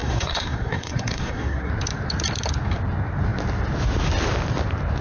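Socket ratchet clicking in short bursts while loosening a spark plug on a two-stroke outboard motor.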